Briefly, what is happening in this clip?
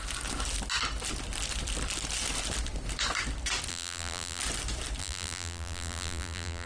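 Packaging and a cloth bag being handled.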